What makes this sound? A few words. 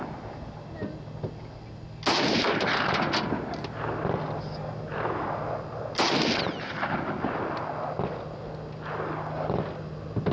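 machine gun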